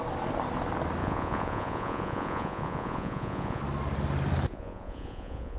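City street traffic noise with a motor vehicle's engine running close by, its low hum growing louder for the first four and a half seconds. It then cuts off abruptly to quieter outdoor background with people's voices.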